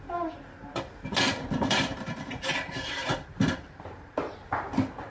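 Hands shredding boiled chicken meat into a plastic bowl: rustling and rubbing, with a string of short knocks and clicks. The sharpest knock comes about five seconds in.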